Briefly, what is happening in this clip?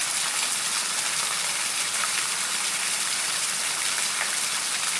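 Small waterfall: thin strands of water and drips falling from a rock overhang and spattering onto wet rock below, a steady high hiss with fine pattering.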